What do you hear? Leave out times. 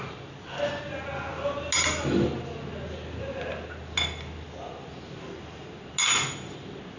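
Metal spoon clinking against a steel bowl while stirring milk.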